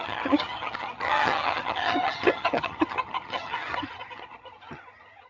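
Chickens clucking in short scattered calls over steady background noise, fading out about four and a half seconds in.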